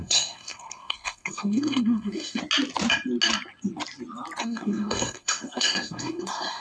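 Metal spoon clinking and scraping against ceramic plates and a bowl while eating, in a series of sharp clicks.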